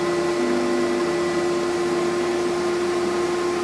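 Steady electrical hum, a single held tone with fainter overtones, over a low even hiss.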